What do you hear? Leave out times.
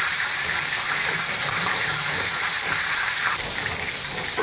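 Batter-coated chicken nuggets deep-frying in hot oil in a pan, a steady sizzle.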